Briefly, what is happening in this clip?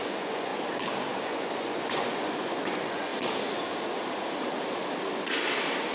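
A basketball bouncing on a hard outdoor court: sharp single bangs at uneven intervals over a steady background hiss.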